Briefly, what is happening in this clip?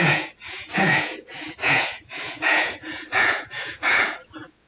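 A man breathing hard and fast while doing squats.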